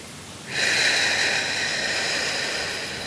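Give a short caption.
A person slowly breathing out in a deep breath.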